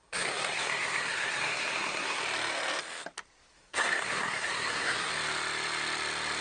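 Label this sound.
jigsaw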